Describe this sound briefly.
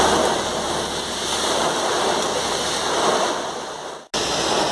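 Violent downburst storm wind gusting through trees.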